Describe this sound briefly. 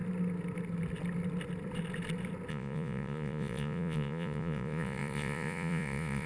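Steady, muffled low rumble of a mountain bike riding along, tyre and wind noise picked up by a bike-mounted action camera.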